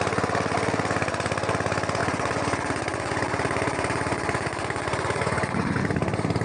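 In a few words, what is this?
walk-behind tractor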